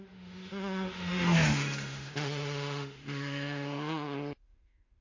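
Off-road race buggy's engine at full throttle approaching fast, passing close with a sharp drop in pitch about a second in, then running on away with two brief dropouts before cutting off suddenly about four seconds in.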